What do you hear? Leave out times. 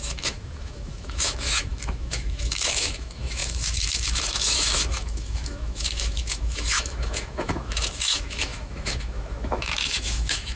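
A knife slicing through a raw onion held in the hand, an irregular run of short, crisp cuts with a few longer strokes.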